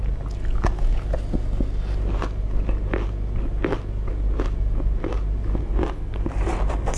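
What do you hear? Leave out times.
Crunching and chewing of frozen matcha ice.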